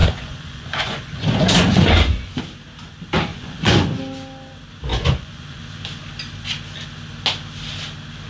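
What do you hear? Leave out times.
Kitchen knife knocking and scraping on a plastic cutting board as cooked cow foot is cut and scraped off into a bowl.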